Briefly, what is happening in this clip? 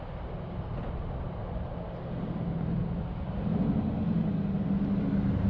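Wind rumbling on the microphone.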